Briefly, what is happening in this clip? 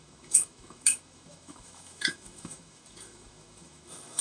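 Close-miked mukbang eating and handling sounds.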